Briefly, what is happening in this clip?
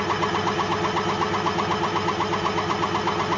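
Piston air compressor running steadily with a fast, even pulsing beat.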